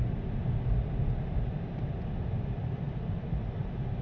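A car driving, its engine and road noise a steady low rumble heard from inside the cabin.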